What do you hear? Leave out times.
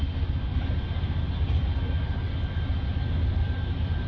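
Amtrak Superliner passenger train rolling slowly through the station, giving a steady low rumble.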